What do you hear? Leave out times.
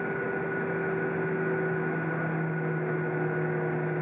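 Cabin noise of a Boeing 737 taxiing, with its CFM56 turbofan engines running at low thrust.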